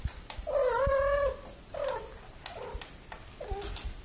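Kitten meowing: one long meow about half a second in, followed by three shorter, fainter meows, with a few light clicks around them.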